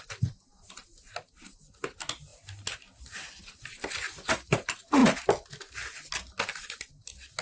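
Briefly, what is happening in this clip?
Thin green plastic seed cups and their card sleeve being handled and pushed about: an irregular run of crinkling, crackling and clicking.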